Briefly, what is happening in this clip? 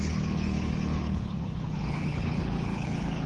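Go-kart engine running at speed, heard from a camera mounted on the kart.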